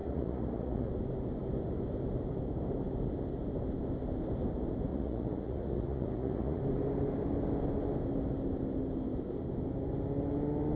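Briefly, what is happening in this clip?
Yamaha FZR1000 sport bike's inline-four engine running under way at road speed, mixed with heavy wind rush on the microphone.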